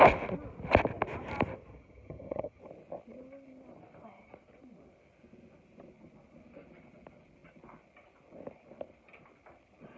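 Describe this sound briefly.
Phone handling noise.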